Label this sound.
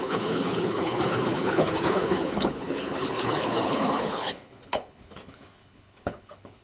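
plastic packaging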